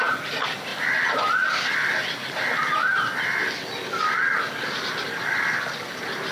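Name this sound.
bird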